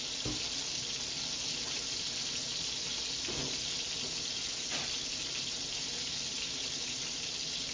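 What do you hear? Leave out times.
Pollack fillets browning in olive oil in a frying pan, sizzling steadily, with a few faint clicks scattered through.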